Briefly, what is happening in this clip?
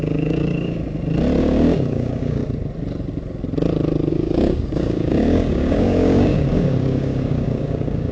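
Off-road vehicle engine running and revving in repeated surges, its pitch rising and falling.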